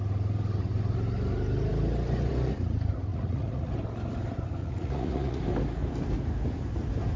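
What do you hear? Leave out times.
Mototaxi's small engine running as it drives along, heard from on board, with a heavy low rumble and the engine note rising and falling as it speeds up and slows.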